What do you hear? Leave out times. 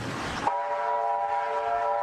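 SY-class steam locomotive passing close.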